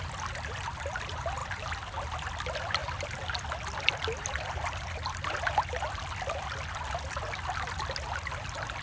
Soundscapes > Nature
r19 babbling brook
Field Recording. Babbling brook. North Georgia woods on rural/suburban property. Recorded on iPhone 11, version 16.2 using Voice Memos application. No additional microphones or buffers or anything used in recording. No edits or modifications. Pure nature.